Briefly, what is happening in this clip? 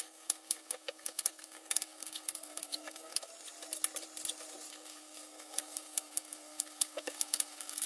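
Knife cutting onion and peppers into squares on a cutting board: irregular, sharp taps of the blade striking the board.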